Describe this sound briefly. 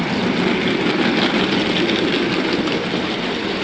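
An OO gauge Oxford Rail GWR Dean Goods model steam locomotive running with a train of loaded coal wagons. The motor whirrs and the wheels rattle over the rail joints, growing louder and fainter as the train passes close by and moves away.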